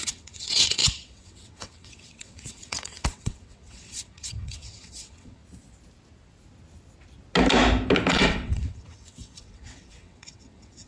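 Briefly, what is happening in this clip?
Knife blade scraping a dry white chalky bar in short, scratchy strokes with quiet pauses between them.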